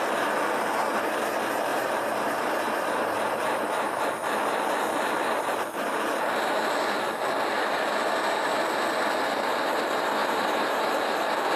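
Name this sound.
propane torch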